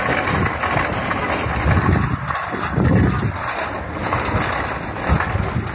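Plastic shopping cart rolling over parking-lot asphalt as it is pushed, a steady noisy rattle with a few low swells.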